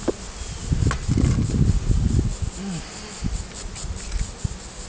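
Honeybees buzzing over an open hive, one flying close by about three seconds in. Low rustling in the first half and a sharp click about a second in.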